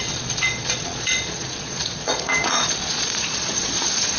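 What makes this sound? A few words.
frying onions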